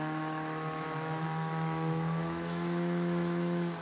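Portable fire pump's engine running flat out, driving water through the attack hoses. It is one steady, loud engine note whose pitch creeps up and then drops suddenly at the very end.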